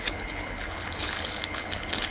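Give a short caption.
Panini Adrenalyn XL football trading cards and their foil pack wrapper being handled.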